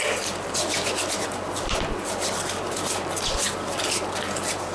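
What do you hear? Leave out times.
Hands rubbing together, working in sanitizer gel, with many small clicks and rustles.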